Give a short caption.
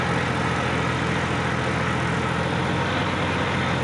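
Sonalika DI-50 RX tractor's diesel engine running steadily, heard from the driver's seat as the tractor moves through a flooded paddy field.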